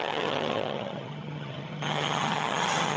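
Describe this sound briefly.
Propeller aircraft engine of a low-flying WWII-style fighter plane passing overhead, a steady loud drone.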